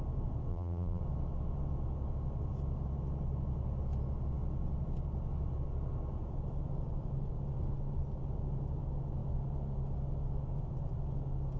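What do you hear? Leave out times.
DAF truck's diesel engine and road noise heard inside the cab while driving: a steady low drone with a constant engine hum.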